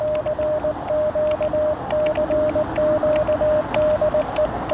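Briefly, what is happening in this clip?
Morse code (CW) from a portable ham radio transceiver.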